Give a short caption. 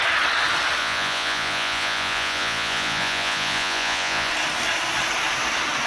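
Märklin HO-scale EST Class 13 model steam locomotive and its Orient Express coaches running on metal model track, a steady rolling and running noise.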